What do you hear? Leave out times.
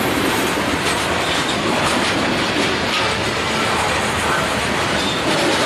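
Freight train of tank cars and covered hoppers rolling past at speed. Steel wheels make a steady rumble on the rail, with clicking over the rail joints and a few brief, faint wheel squeals.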